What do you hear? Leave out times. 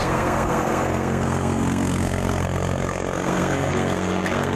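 Wind rushing over the microphone and road rumble from a moving bicycle.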